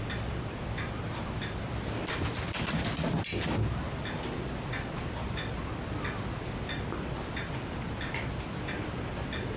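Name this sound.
clock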